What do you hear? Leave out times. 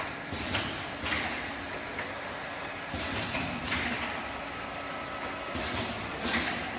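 Automatic bottle filling and cap-closing line running: a steady machine hum with frequent short, sharp clacks as plastic bottles ride the conveyor and turn through the capping star wheel.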